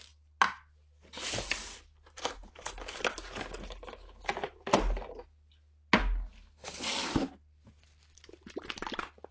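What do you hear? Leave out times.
Cardboard box and packaging being handled and opened by gloved hands: an irregular run of short scrapes and rustles with a few sharp knocks as things are set down on a tabletop.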